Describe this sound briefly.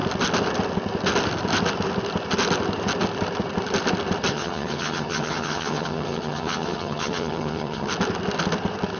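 Small engine of a rail motorcar running steadily as it travels along the track, with frequent sharp clicks and rattles.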